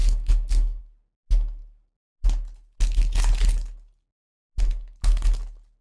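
Plastic wrapper of a 2017 Donruss Optic football trading-card pack crinkling and crackling as it is torn open by hand, in about six short bursts separated by silence.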